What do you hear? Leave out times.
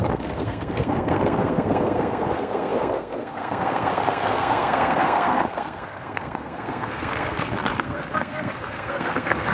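Wind rushing over the microphone of a camera on a fast-moving vehicle, mixed with road and traffic noise on the highway.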